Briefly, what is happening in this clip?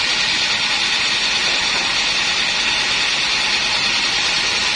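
Large vertical band sawmill ripping a teak log, a steady high-pitched hiss of the blade cutting through the wood.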